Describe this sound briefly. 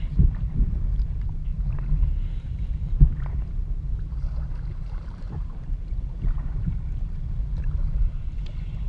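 Prijon Seayak 500 LV sea kayak being paddled: scattered paddle splashes and water slapping the hull over a steady low rumble.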